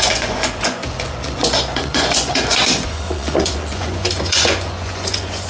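Small metal clicks and taps as a mini red-dot sight is slid along and seated on a Picatinny side rail, with the loudest click about four seconds in.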